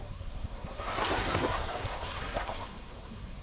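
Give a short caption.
Shallow sea water sloshing and washing against a microphone at the waterline, rising and falling in several slow swells over a steady low hum.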